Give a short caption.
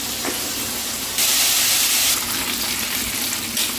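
Coated chicken strips deep-frying in a pot of hot oil.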